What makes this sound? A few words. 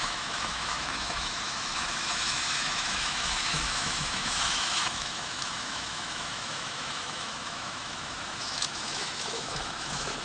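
cooking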